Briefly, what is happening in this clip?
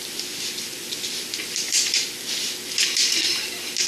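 A ratchet wrench working on the bolts of an ATV's nerf bars: scattered sharp metal clicks and short scrapes.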